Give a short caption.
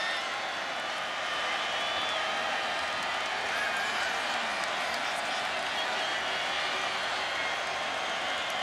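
Large stadium crowd making a steady, dense noise of cheering and shouting, with no single voice standing out.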